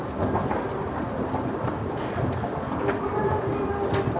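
A roughly 50-year-old escalator running, its electric drive giving a steady low rumble under the general noise of a department-store floor. A few light ticks come through near the end.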